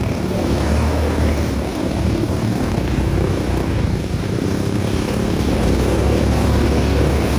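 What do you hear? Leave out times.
ATV (quad bike) engines running and revving, with a rough, noisy rattle.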